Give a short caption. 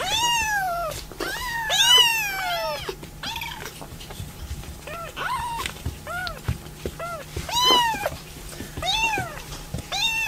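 Young kittens mewing over and over.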